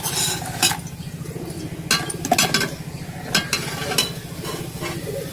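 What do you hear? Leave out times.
Besan badi (pakoda strips) frying in oil in a metal kadhai, a metal slotted spoon clinking and scraping against the pan as they are turned and lifted out.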